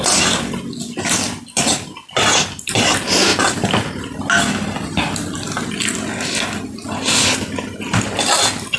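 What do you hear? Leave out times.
A wooden spatula scraping and knocking against a metal wok as fried instant noodles are scooped up, with slurping and chewing of the noodles between the irregular clicks.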